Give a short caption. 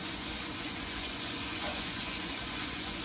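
Food sizzling in a frying pan on a gas stove.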